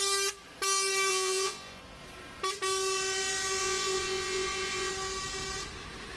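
Lorry air horn sounding three blasts, two short and then one long of about three seconds, over the low rumble of passing lorries.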